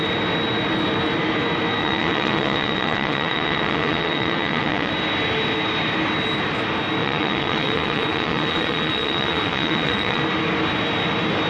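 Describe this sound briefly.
Airbus A330 airliner's twin jet engines running at taxi power as it taxis: a steady rush of engine noise with a high, steady whine over it.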